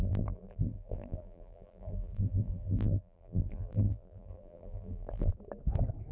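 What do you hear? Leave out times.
Lake water sloshing and gurgling against a GoPro held at the waterline, muffled as waves wash over the camera, in irregular surges with a few brief dropouts.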